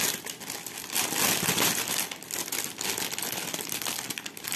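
Packaging of a cross-stitch kit crinkling and crackling as it is handled and opened by hand.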